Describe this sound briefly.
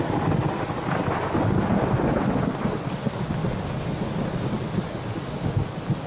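Thunder rolling over steady rain: a long, low rumble that rises and falls.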